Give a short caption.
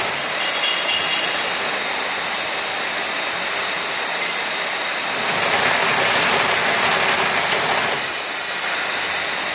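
Wire harness braiding machine running, a loud steady metallic clatter from its circling bobbin carriers.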